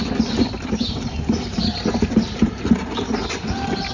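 A group of puppies eating together from one shared pan: a dense, irregular run of small wet smacks and clicks as many mouths feed at once.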